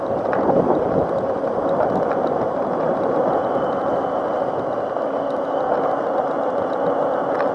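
Razor MX500 electric mini dirt bike riding along, its chain-driven electric motor giving a steady whine over tyre and wind noise, with a brief louder jolt about half a second in.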